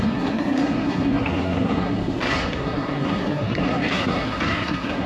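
Street traffic noise with motor vehicles running by, and a sharp knock about two and a half seconds in.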